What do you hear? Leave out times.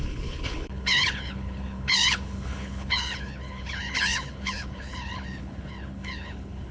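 Birds calling.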